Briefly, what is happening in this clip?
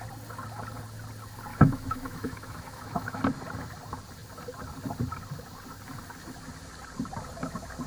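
Kayak paddling on calm water: light paddle splashes and drips with scattered sharp knocks.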